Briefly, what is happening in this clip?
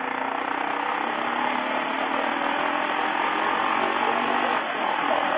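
Motorcycle with a new aftermarket exhaust pulling away.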